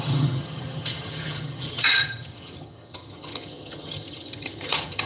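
One loud, ringing clink of metal kitchenware about one and a half seconds in, followed by scattered light clicks and taps.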